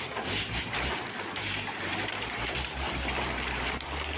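REO 6x6 truck engine pulling slowly under a heavy load of bamboo, a steady low drone that grows stronger about three seconds in, over a dense crackling rustle of leaves and branches brushing against the bamboo poles.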